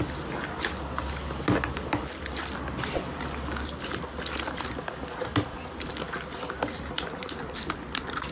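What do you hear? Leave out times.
Hands squeezing and kneading thick slime in a plastic tub.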